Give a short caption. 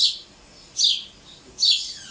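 Rosy-faced lovebird chirping.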